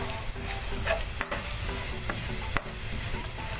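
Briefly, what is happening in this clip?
Minced garlic sizzling in hot oil in a wide metal pan as it is toasted golden, stirred with a utensil that scrapes and taps against the pan now and then.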